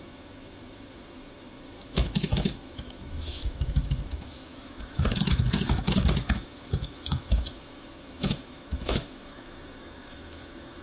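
Typing on a membrane computer keyboard: irregular bursts of key presses begin about two seconds in, with a dense flurry in the middle and a few single keystrokes, then stop a couple of seconds before the end.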